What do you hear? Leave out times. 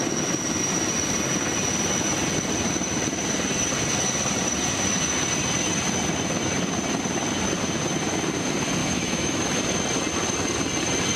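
Helicopter flying in, heard from inside a parked vehicle as a steady drone with a thin, steady high whine above it.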